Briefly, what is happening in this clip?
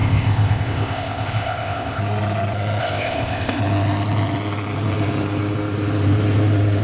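Van engines running, a steady low drone with shifting higher tones over it.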